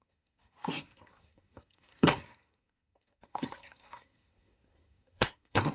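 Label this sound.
water bottle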